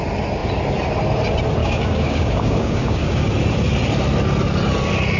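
A motor vehicle's engine running with a steady low rumble, growing somewhat louder through the middle.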